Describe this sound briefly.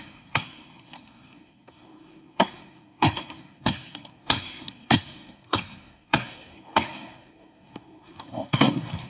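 Large fixed-blade knife chopping into a wooden branch.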